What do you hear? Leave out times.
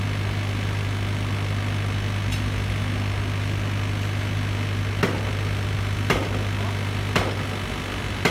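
Kubota mini excavator's diesel engine running steadily. Over it come sharp knocks.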